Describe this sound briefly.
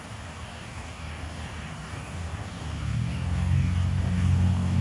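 Fountain water splashing steadily into a stone basin.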